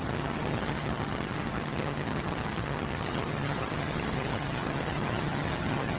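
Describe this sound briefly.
Heavy rain pouring down in a steady, even downpour, a dense unbroken hiss of rain on the ground and surfaces.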